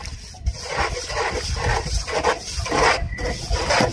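A long-handled shovel mixing wet cement on bare ground: repeated wet scraping and slopping strokes as the blade works the mix.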